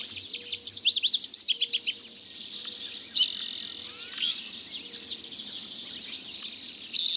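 Dawn chorus of many songbirds singing at once: rapid overlapping chirps, whistled glides and trills. A dry buzzing trill comes in twice, about three and a half seconds in and near the end.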